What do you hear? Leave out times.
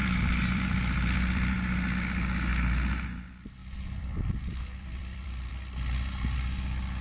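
John Deere 2850 tractor's diesel engine running steadily under load while it pulls an offset disc harrow through the soil.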